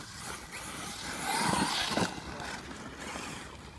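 Agama Racing A8Te radio-controlled off-road car driving on a dirt track. Its motor whine swells and drops in pitch as it passes close, loudest about two seconds in, with a hiss of tyres on loose dirt.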